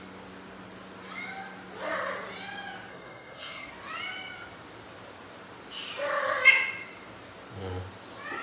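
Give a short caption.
Kittens meowing repeatedly: about ten short, high-pitched meows, each rising and falling in pitch.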